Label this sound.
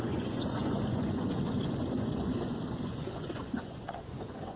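pouring water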